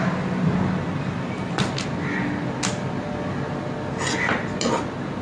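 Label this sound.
kitchen utensils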